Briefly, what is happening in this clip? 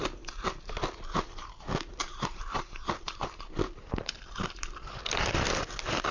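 Biting and chewing a slab of frozen pink ice cake: a steady run of crackling crunches as the ice breaks between the teeth.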